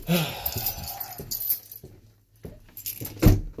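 Small metal pieces jangling for the first couple of seconds, then a single loud thump a little past three seconds in.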